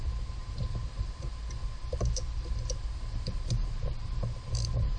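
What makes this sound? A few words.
ratchet wrench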